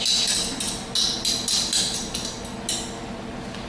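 A metal utensil clinking against a bowl while mashing ripe bananas: a quick run of about a dozen light, ringing clinks, roughly three a second, that stops about three seconds in.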